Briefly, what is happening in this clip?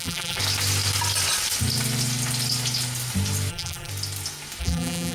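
Chopped onion frying in hot oil in an iron kadhai, sizzling and crackling as it is stirred with a spatula.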